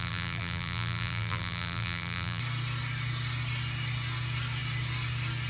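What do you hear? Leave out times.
A 3-kilo US Roaster Corp drum coffee roaster running mid-roast: a steady low drum-motor hum under an even rushing hiss.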